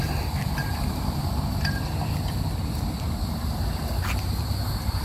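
Steady high-pitched insect chorus over a low rumble, with a few faint clicks.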